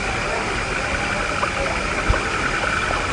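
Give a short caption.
Night chorus of wetland frogs and insects: a steady, high, pulsing trill.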